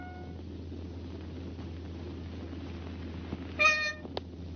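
Steady low hum and hiss of an old film soundtrack, with a short ringing tone and a click about four seconds in.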